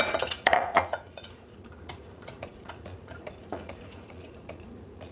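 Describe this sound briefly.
A Danish whisk stirring thick quick-bread batter in a glass mixing bowl, as dry flour mix is folded into the wet ingredients.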